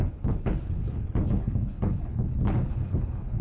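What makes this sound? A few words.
sonic boom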